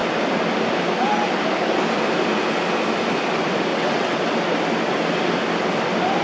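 Steady rushing outdoor background noise with no rhythm, and two faint short chirps, one about a second in and one near the end.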